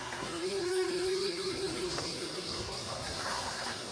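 Shop vac running with a steady hum, sucking carbon buildup and debris out of a Cummins diesel's open intake port. A few faint clicks sound through it.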